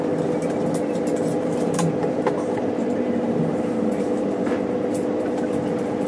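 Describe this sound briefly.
A steady mechanical hum, with a few light clicks and knocks as a BMX rear wheel is handled and fitted into the frame.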